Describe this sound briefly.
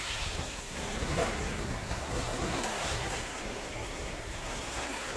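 Small sea waves washing and breaking on a shallow shore, with wind buffeting the microphone.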